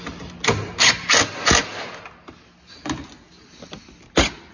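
Hand ratchet with a Torx bit tightening bolts: a series of separate sharp clicks and knocks, irregularly spaced, with a cluster of four about half a second in and several more near the end.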